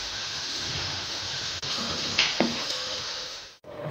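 Karela (bitter gourd) pieces frying in hot ghee in a pot: a steady sizzle and bubble. Two short, sharp sounds come a little past halfway, and the sound drops out briefly near the end.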